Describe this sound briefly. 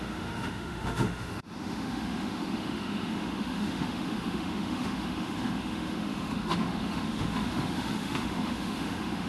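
JCB backhoe loader's diesel engine running steadily under work.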